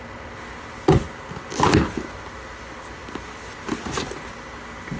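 A few sharp clacks and knocks from a toddler handling hard plastic Duplo toy pieces. The loudest comes about two seconds in, and two lighter ones follow near the four-second mark.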